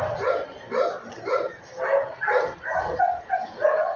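Dog barking repeatedly, about two barks a second.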